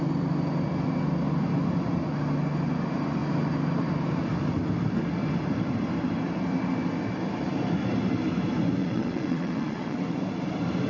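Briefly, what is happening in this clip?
DB class 218 diesel-hydraulic locomotive with its MTU 12V 956 TB11 V12 diesel engine running under power as it hauls a passenger train.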